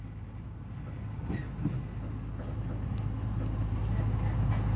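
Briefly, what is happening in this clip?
Diesel train running along the track, heard from its front end: a continuous rumble of wheels on rail with some clickety-clack and brief faint wheel squeals.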